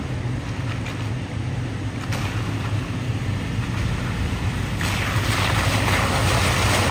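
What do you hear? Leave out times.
A Toyota 4x4's engine running with a steady low rumble.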